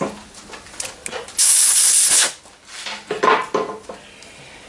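A loud, even hiss of a pressurised spray or gas jet, lasting just under a second, about one and a half seconds in, with light handling rustles and knocks around it.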